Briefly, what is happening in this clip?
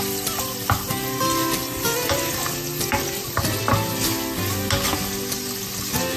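Bacon, shrimp and garlic sizzling gently in oil in a nonstick frying pan on low heat, while a wooden spoon stirs them, knocking and scraping against the pan a dozen or so times at irregular intervals.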